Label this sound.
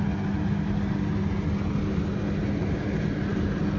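hum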